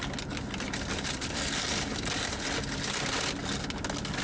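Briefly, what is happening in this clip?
Fast-food paper bag and wrappers rustling and crinkling in irregular bursts, over a faint steady low hum.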